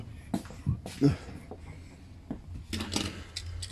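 Scattered light clicks and small knocks of die-cast toy cars being handled and set down on a wooden table, a few closer together near the end.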